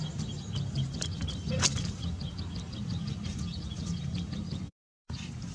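Outdoor ambience: a steady low rumble under a run of rapid high chirps, about four a second, with one sharp click near two seconds in and a brief dropout to silence about five seconds in.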